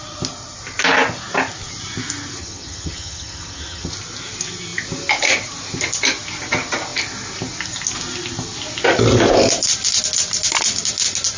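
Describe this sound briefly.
Scattered clinks and taps of kitchen utensils against metal pots and a cast-iron tawa.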